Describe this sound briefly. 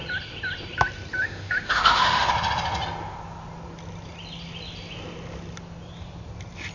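Wild turkey gobbling.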